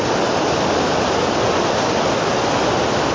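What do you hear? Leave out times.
Water gushing through a row of open dam sluice gates and churning into white water below: a steady, even rush.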